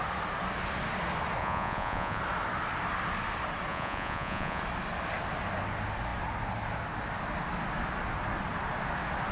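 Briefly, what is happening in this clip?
Steady road and traffic noise from a moving bicycle ride, an even rumble with no single event standing out.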